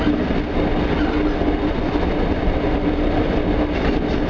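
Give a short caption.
English Electric DM/D class electric multiple unit running, heard from inside the car: a steady loud rumble of wheels on the track with a constant hum.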